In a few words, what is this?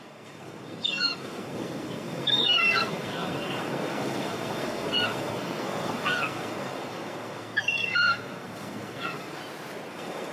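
ocean waves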